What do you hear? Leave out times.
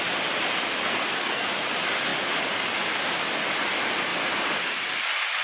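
A 17-metre waterfall plunging into a rocky pool, a steady full rushing of falling water. Its low rumble drops away for a moment a few times.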